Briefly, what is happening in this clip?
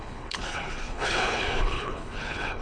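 A man eating spicy stew breathes heavily in and out through the mouth in a run of short, hissing breaths.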